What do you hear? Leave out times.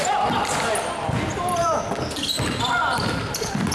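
Basketball bouncing on a hardwood gym court during play, with players calling out, all echoing around a large sports hall.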